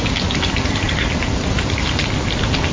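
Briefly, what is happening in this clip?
Domestic cat eating from a bowl: faint, irregular clicks of chewing and crunching food.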